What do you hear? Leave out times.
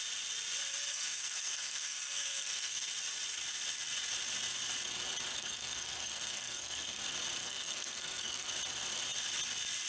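A tiny electric motor drives a 3D-printed plastic reduction gearbox with a steady high whir and gear rattle.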